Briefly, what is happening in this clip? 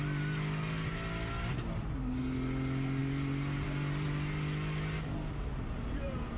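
Turbocharged BMW E30 with a swapped M52 straight-six accelerating hard, heard from inside the cabin.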